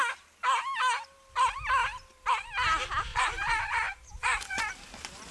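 A dog whining and yelping in a string of about six short, high, wavering cries that stop about four and a half seconds in.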